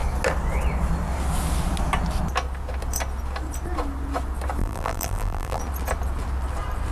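Light, scattered metallic clicks and taps as a spark plug is threaded by hand back into a Briggs & Stratton lawnmower engine, with a ratchet and socket clinking against the engine cover. A low steady rumble runs beneath.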